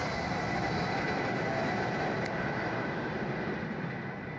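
Express passenger train passing at speed close by, its last carriages rushing past with a rhythmic surge about twice a second, then the noise dying away with a thin steady whine. A single sharp click about two seconds in.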